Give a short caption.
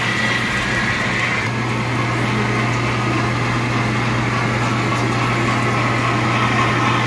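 Model railroad trains running.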